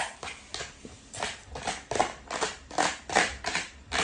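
Close-miked handling sounds: wooden chopsticks stirring noodles and vegetables in a plastic takeout tray under its lifted plastic lid, a quick run of short rustling crackles, about three or four a second.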